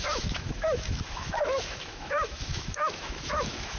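Hog-hunting dog barking repeatedly, short sharp barks coming about every half second to a second.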